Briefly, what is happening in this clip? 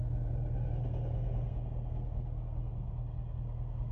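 Scania V8 diesel truck engine idling, heard at its large flared exhaust tip.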